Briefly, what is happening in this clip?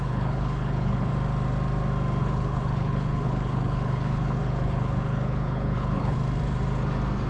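Engine of a ride-on roller running steadily while rolling stone in on a driveway.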